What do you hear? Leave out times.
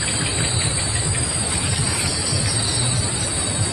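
Insects trilling steadily in a continuous high-pitched drone, with a faint low rumble from the camera pole being handled.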